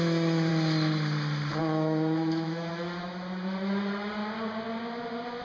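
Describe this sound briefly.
Rally car engine slowing for a tight bend.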